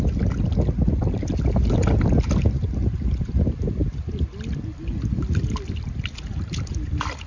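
Water splashing and sloshing as a netful of small fish thrash in a landing net held in flowing creek water, over a heavy rumble of moving water and wind on the microphone. The splashing is busiest in the first half and eases off after the middle.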